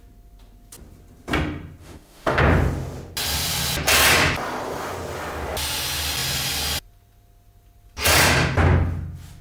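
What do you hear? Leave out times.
Wooden drawer parts knocked and set down on a workbench, a few knocks and clatters.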